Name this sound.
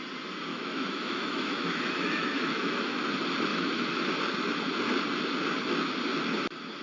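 water wheel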